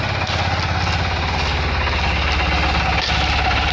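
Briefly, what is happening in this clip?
Tata Ace pickup's small engine idling steadily, with a few sharp knocks from handling close to the microphone.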